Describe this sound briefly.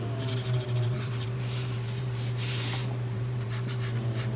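Felt-tip marker nib (L'emouchet twin marker) rubbing over paper in short back-and-forth strokes as an area is filled in, over a steady low hum.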